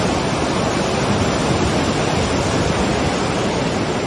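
Steady rushing of a river in flood, a fast torrent of floodwater.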